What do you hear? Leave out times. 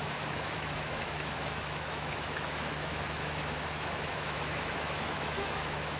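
River water rushing and splashing over stones in a shallow riffle.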